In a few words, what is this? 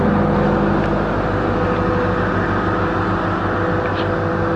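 crane engine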